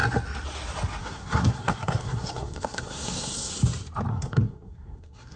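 Light irregular taps and clicks as foam packing peanuts and a foam sheet are handled and lifted out of a cardboard mailer box, with a brief scratchy rub about three seconds in.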